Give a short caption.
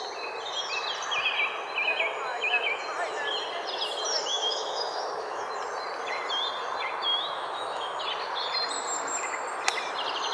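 Small birds chirping and singing in many quick high notes, with a few short falling whistles, over a steady low rush of background noise.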